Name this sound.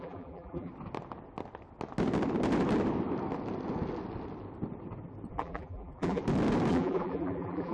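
fireworks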